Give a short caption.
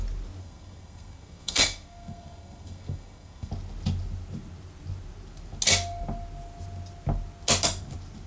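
The exposed winding and shutter mechanism of a Hasselblad 2000FC body is worked by hand while its winding cam alignment is tested.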